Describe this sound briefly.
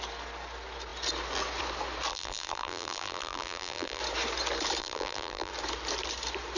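Irregular, sharp clicks and rustles close to the microphone over a steady hiss.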